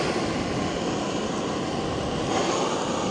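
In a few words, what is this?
gas torch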